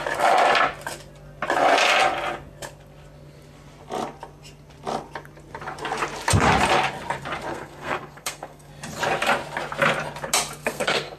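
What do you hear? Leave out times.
A wooden-framed test cart carrying a phone gimbal is rocked and tilted by hand on a tile floor. Its frame and wheels rattle and scrape in irregular bursts.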